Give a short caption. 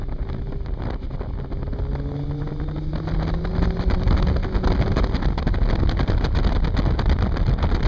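Motorcycle engine under way, its note climbing as it accelerates several times and dropping back, under a heavy rush of wind on the bike-mounted microphone.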